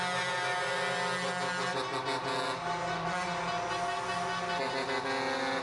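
Truck air horns blowing long held blasts, several tones sounding together and changing to new notes every second or two as different horns take over, over the noise of passing trucks.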